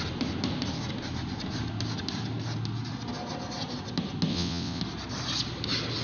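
Chalk writing on a chalkboard: a run of short, irregular scratches and taps as letters are written.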